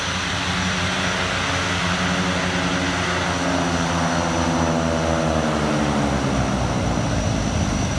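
Beechcraft King Air's twin Pratt & Whitney PT6A turboprops running at taxi power close by, a steady high turbine whine over the propeller drone.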